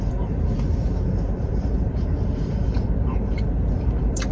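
Steady low hum inside a car, with a few faint clicks and light scrapes from eating, the clearest just before the end.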